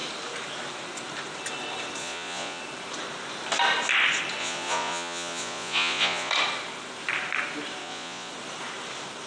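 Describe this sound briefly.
Billiard hall ambience: a dozen or so scattered sharp clicks and knocks over low room noise and faint murmur.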